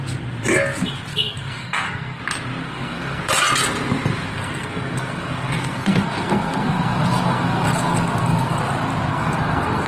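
Metallic clinks and knocks as an engine valve is pulled from the cylinder head and handled over a stainless steel bowl, then a steady splashing of liquid poured into the bowl through the second half.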